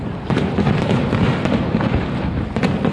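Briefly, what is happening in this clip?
Aerial fireworks display: shells bursting in quick succession, with many overlapping bangs and crackles that swell into louder volleys several times.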